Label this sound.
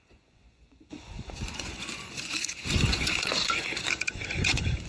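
rustling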